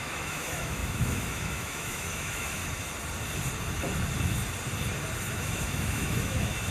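Steady hiss of steam escaping from a standing 4F 0-6-0 steam locomotive, 43924, with gusts of wind rumbling on the microphone.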